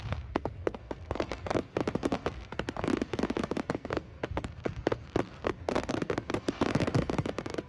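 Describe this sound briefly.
Aerial fireworks display: many shells bursting in quick succession, a dense, unbroken run of bangs and crackles.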